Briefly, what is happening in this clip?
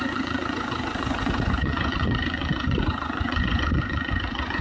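Forklift engine running steadily with an uneven low rumble and a faint steady high whine.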